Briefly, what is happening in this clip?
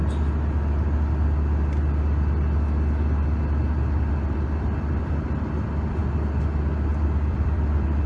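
Steady cabin noise of an Airbus A320-200 in its climb, heard from a window seat: a deep engine and airflow rumble.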